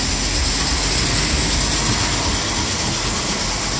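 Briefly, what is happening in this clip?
Model train locomotives running round the layout: a steady whirr and hiss of their small electric motors and wheels on the rails, swelling louder a few times as a train passes close.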